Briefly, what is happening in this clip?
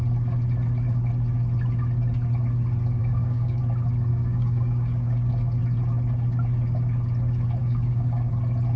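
Aquarium filter pump running, heard from underwater inside the tank: a loud, steady low hum with a faint, irregular trickle of water over it.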